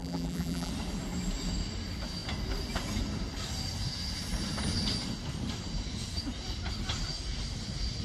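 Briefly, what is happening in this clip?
CrossCountry Voyager diesel multiple unit passing close, its underfloor diesel engines rumbling as its wheels click over the track.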